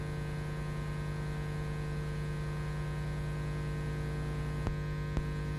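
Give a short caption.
Steady low electrical hum with faint hiss from VHS tape playback between segments.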